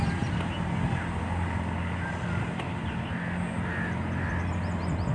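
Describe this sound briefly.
Outdoor field ambience: small birds chirping in short high calls over a steady low hum.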